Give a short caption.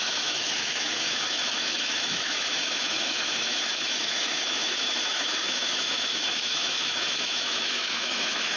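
Goulds Irrigator GT07 electric centrifugal pump running steadily under pressure, primed and pumping at about 37–38 psi, with a steady high whine over the rush of its water.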